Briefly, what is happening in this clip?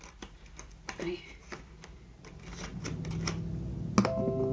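Cardboard box being handled and opened close to the microphone: a run of small clicks and taps.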